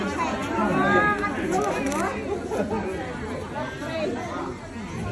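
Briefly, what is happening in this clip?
People talking and chatting, several voices overlapping.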